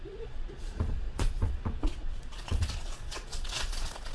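Foil trading-card pack wrapper being crinkled and torn open by hand: a run of small irregular crackles and rustles that gets denser toward the end.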